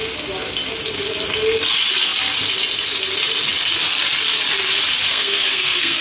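Masala-coated fish pieces sizzling in hot oil on a tawa. The sizzle grows louder about one and a half seconds in as another piece goes into the oil, then holds steady.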